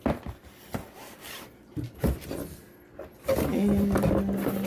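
Cardboard boxes being handled: a few short knocks and scrapes as a long cardboard kit box is pulled out of its shipping box. About three and a half seconds in comes a louder stretch of handling noise, with a steady low held tone lasting about a second.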